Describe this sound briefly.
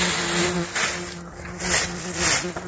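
A fly buzzing steadily close by, its pitch wavering slightly.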